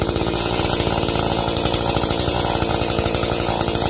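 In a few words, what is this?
chainsaw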